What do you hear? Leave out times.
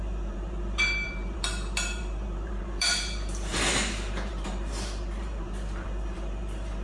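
Kitchen utensils and dishes being handled out of sight.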